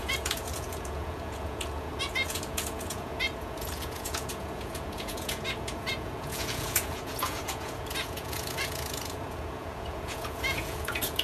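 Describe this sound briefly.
Zebra finches bathing in a shallow birdbath: repeated short bursts of splashing water and fluttering wings, with runs of short chirping calls now and then. A steady low hum runs underneath.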